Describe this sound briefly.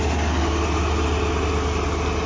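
A GWR InterCity 125 High Speed Train passing at speed.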